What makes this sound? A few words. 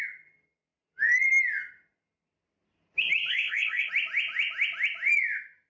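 parrot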